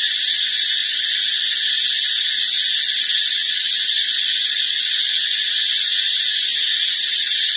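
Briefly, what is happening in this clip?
A steady, high-pitched buzzing hiss that does not change, with no low tones underneath.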